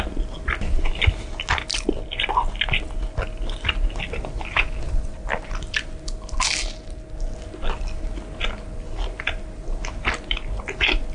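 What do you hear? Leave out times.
McDonald's chicken nugget being bitten and chewed close to the microphone: crisp crunches of the breaded coating and wet mouth clicks throughout, with several louder crunches.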